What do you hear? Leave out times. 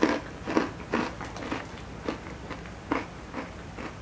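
Mouth crunching and chewing a bite of Koska Susam Krokan, a hard Turkish sesame brittle.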